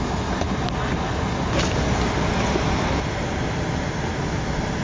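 Steady cabin air and ventilation noise inside a parked Boeing 747 airliner, with a few light clicks in the first two seconds.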